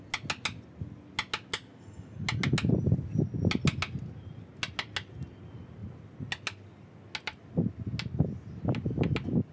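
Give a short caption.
A steel chisel struck repeatedly with a hand-held block to carve into the wooden trunk of a ficus bonsai.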